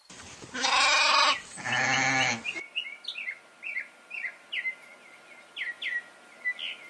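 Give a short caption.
Recorded sheep and goat bleating.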